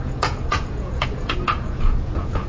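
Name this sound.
clicks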